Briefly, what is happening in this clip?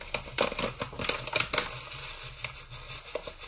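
A plastic zip pouch crinkling as dry shellac flakes are poured out of it, with the flakes ticking and pattering against a glass jar.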